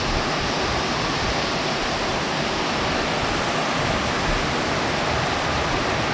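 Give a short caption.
Heavy rain mixed with hail pouring down, a steady dense hiss.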